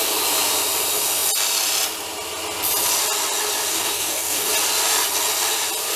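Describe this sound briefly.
Burr King model 562 belt grinder running, with a flat metal bar held against the belt: a harsh grinding hiss that comes and goes with each pass, over the steady hum of the motor.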